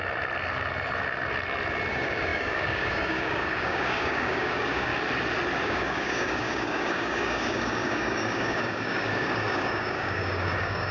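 Three military helicopters flying past in formation: a steady rush of turbine engines and rotors. A thin high whine comes in about halfway through and slowly falls in pitch.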